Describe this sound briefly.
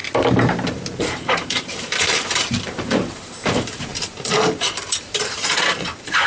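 An Allen key and hands working on a 3D printer's extruder as it is screwed onto its carriage: irregular small metallic clicks and taps.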